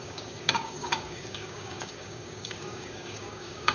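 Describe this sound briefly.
Hot cooking oil sizzling steadily in a frying pan, with a few light clicks of kitchen utensils now and then.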